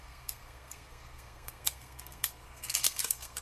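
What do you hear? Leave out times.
Clear plastic wrapping crinkling and crackling as it is pulled off an eyeliner pen.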